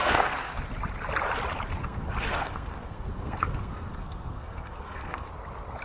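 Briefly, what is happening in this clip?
Shallow rocky stream rushing and splashing over stones, in irregular surges.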